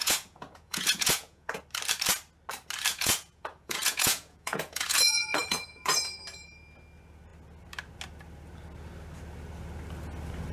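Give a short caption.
M1 Garand action worked by hand with dummy cartridges.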